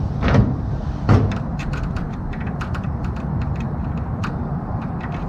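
Scattered light clicks and scrapes of a thin metal pick working in the seam of a 1955 Snap-on KR61 sheet-steel tool chest, with two louder knocks about half a second and just over a second in, over a steady low background hum.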